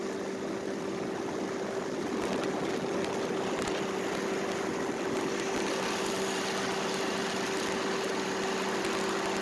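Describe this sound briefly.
Paramotor engine and propeller running steadily in flight, a constant drone that holds one pitch.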